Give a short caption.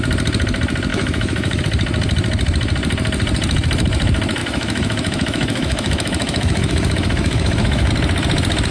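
A Kubota two-wheel walking tractor's single-cylinder diesel engine runs steadily as it pulls a boom sprayer through the paddy.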